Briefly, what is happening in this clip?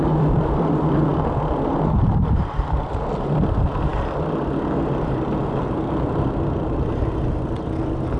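Electric bike riding over asphalt.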